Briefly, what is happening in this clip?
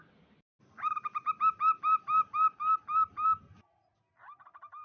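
Female zebra dove (perkutut) in breeding condition calling a male.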